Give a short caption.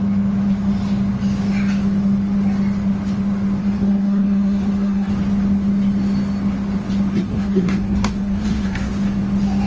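Passenger train car interior while moving: a steady, loud low hum over rolling noise, with scattered clicks and knocks from the carriage.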